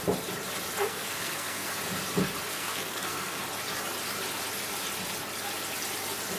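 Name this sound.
water tap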